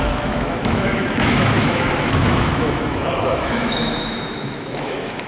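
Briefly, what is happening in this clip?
Basketball play in an echoing sports hall: the ball bouncing on the court in irregular knocks, and sneakers squeaking on the floor in several high, drawn-out squeals, with players' voices calling out.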